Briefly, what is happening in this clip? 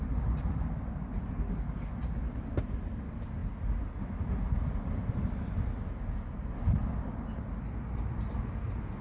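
Outdoor ambience.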